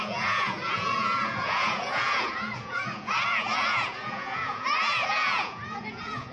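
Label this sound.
children shouting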